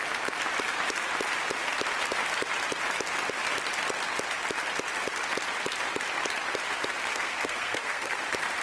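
Audience applauding steadily, many hands clapping without a break.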